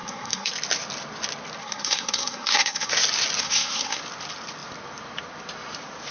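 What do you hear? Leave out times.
Clear plastic shrink-wrap being torn and crumpled off a pack of game cards.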